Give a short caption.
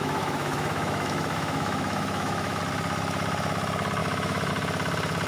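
Engine-driven grass chopper running steadily while grass stalks are fed into its hopper and chopped.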